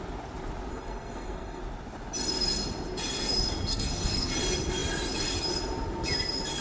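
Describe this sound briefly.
TEM2 diesel locomotive rolling past with a low rumble.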